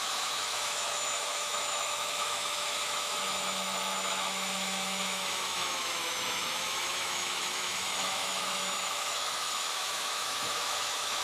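TOTAL biscuit jointer motor running at full speed with a steady high whine. Its spinning blade plunges into a wooden block to cut a biscuit slot. The cutting adds a lower growl from about three to nine seconds in, and the whine's pitch sags slightly under load partway through.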